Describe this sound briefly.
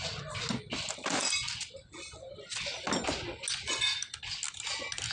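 Hand tools and metal engine parts clinking and clanking as a socket and wrench are picked up and handled: a run of sharp metallic knocks, several of them louder.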